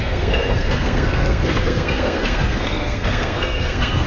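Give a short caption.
Mountain bike ridden fast down a dirt trail: steady wind rumble on the helmet-camera microphone, the bike rattling and clattering over the bumps, with short high squeaks coming again and again.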